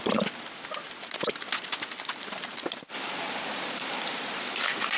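Scattered light clicks and taps of a small screwdriver and hands on a Jio Phone's plastic casing as it is worked open. A stretch of faint steady hiss comes about three seconds in, and more sharp clicks follow near the end.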